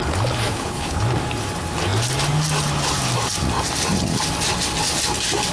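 Chow Chow puppy's paws crunching on gravel as it walks, a run of quick crackling steps from about two seconds in. Several low grunts that rise and fall in pitch come before and among the steps.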